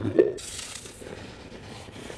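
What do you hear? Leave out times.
Wire brush scrubbing the rusty steel blade of an old drawknife, with rapid back-and-forth scraping strokes to strip the rust. After a short break come a few knocks and handling noises.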